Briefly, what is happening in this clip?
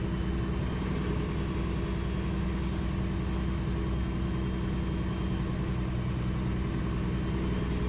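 A 2008 Kenworth W900L's Cummins ISX diesel engine running steadily as the truck drives along, a constant low drone with road noise and no change in revs.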